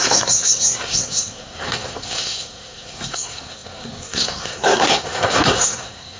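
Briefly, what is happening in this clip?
Small birds chirping, short high calls repeated on and off, with louder scraping, rustling and knocking from work in the undergrowth now and then.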